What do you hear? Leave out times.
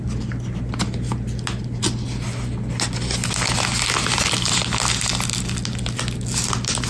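Paper snack sleeve crinkling and the crisp breading of a fried ground-meat cutlet crackling as it is handled and torn apart, in several bursts of crackle over a steady low hum.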